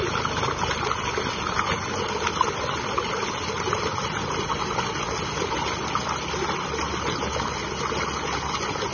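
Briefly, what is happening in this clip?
Steady trickle of flowing river water.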